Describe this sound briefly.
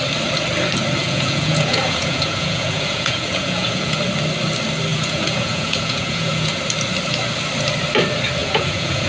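Ginger and garlic pieces frying in a little oil in a pot: a faint steady sizzle with scattered pops.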